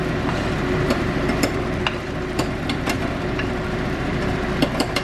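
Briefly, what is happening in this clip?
Food sizzling in pans on a gas stove, with a wooden spoon stirring a small saucepan of melted garlic butter and giving scattered light clicks against the pot.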